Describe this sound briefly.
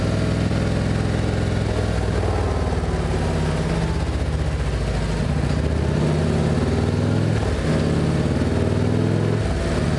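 Harley-Davidson 121-cubic-inch V-twin of a 2024 CVO Road Glide ST running through a Chromeworks 2-into-2 exhaust with louvered baffles. It idles steadily.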